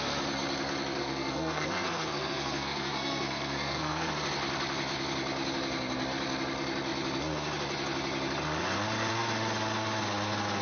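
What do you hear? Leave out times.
Echo CS-590 Timberwolf two-stroke chainsaw running, idling with brief blips.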